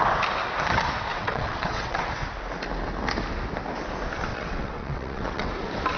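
Ice hockey skate blades striding and scraping on rink ice, with a few scattered sharp clicks.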